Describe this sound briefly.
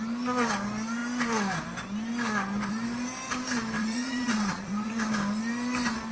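Pampered Chef Deluxe Cooking Blender's motor running on its smoothie program through frozen fruit.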